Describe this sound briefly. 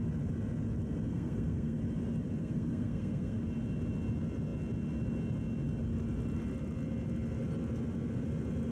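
Airbus A320-214's CFM56 jet engines running at low taxi thrust, heard inside the cabin over the wing: a loud, steady low drone with a faint whine above it that does not change.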